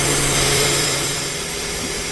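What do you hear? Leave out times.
Genmitsu 4040 Pro CNC router's cheap 500 W spindle running with a steady hum and a slight out-of-balance vibration, which the owner puts down to its cooling fan, as the bit cuts a spiral into a turning American white oak dowel.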